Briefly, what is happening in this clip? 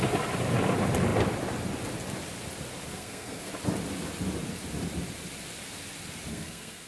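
Thunderstorm: thunder over steady rain.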